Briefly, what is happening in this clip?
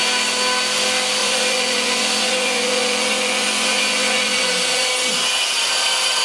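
Craftsman 2 hp router on a CNC Mogul machine running at a steady high whine while a tapered ball-nose bit cuts into a cedar fence picket. A lower motor whine starts and stops several times with short slides in pitch as the machine moves.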